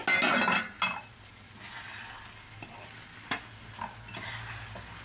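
A steel pot lid clattering as it is handled and set down in the first second, then a spoon stirring thick cooked semolina in a steel pan, with a few light knocks of the spoon against the pan.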